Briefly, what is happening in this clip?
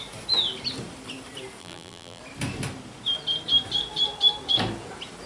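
Young poultry chicks peeping in quick runs of high chirps, with several bursts of wing flapping and rustling as the birds are handled and put into the pen.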